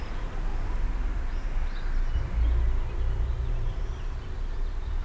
clervaux, church, bell
The bell play of Clervaux's church St. Barholomäus. Here recorded at 7 clock p.m.
At the end the slamming of some car doors nearby.
Clervaux, Kirche, Glocke
Das Glockenspiel der Clerfer Dekanatskirche. Aufgenommen um 7 Uhr abends. Am Ende das Schlagen von Autotüren.
Clervaux, église, cloches
Le carillon de l’église Saint-Barthélemy de Clervaux. Enregistré à 19h00. À la fin, une portière de voiture qui claque.
Projekt - Klangraum Our - topographic field recordings, sound objects and social ambiences
10 July, 18:49